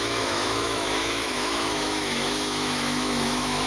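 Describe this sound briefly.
Competition pulling tractor's engine running flat out under load as it drags the weight sled, its pitch wavering up and down.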